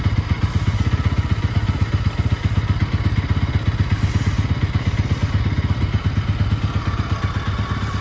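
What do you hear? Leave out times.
Bajaj Pulsar NS200's single-cylinder engine running steadily in gear, turning the rear wheel and drive chain.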